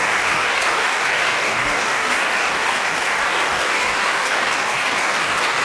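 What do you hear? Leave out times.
Audience applauding.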